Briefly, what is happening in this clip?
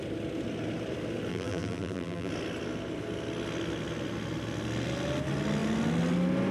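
John Deere self-propelled forage harvester and the tractor hauling the silage trailer alongside, running steadily while chopping maize for silage.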